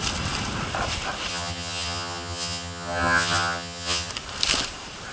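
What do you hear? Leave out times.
Footsteps through dry, dead grass: uneven rustling steps.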